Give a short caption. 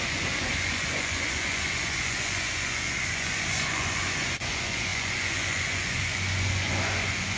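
Self-serve car wash high-pressure wand spraying rinse water onto a car's body.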